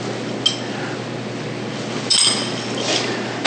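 Light clinks of small ceramic dishes being handled on a stainless-steel counter: a faint one about half a second in and a sharper, briefly ringing one just past halfway, over quiet room tone.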